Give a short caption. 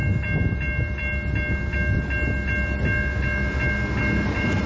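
Level crossing bells ring steadily while a diesel freight train approaches.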